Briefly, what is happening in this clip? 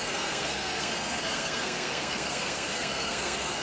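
Steady, loud drone of diesel engines running in a tugboat's engine room, a dense machinery noise with a low hum.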